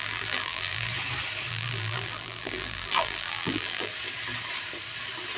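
Yellow pumpkin cubes and boiled field beans being stirred with a ladle in a kadai, frying with a steady sizzle, with a few sharp scrapes of the ladle against the pan.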